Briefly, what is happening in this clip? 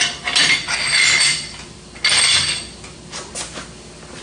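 Irregular metal clinks and clicks as the stainless steel bolts of a chemical injection pump's bottom flange are worked loose with a ratchet wrench and lifted out.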